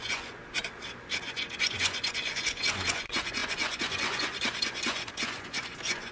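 A steel striker scraped again and again along a small ferrocerium (ferro) rod in quick, sharp strokes, throwing sparks to light a pile of fat-wood shavings.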